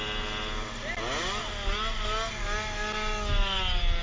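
Small two-stroke motorbike engine revving: its pitch climbs sharply about a second in, then holds high and slowly falls away, over the steady drone of another engine.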